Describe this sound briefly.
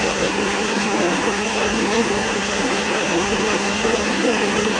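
Steady machine hum with several held tones over a constant noise, unchanging throughout.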